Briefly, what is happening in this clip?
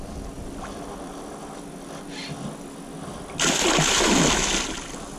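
A hooked alligator gar thrashing at the water's surface. There are two bursts of splashing.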